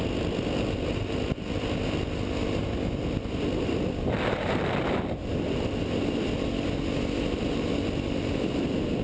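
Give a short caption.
Onboard sound of a Suzuki DR-Z's single-cylinder four-stroke engine running under throttle at speed.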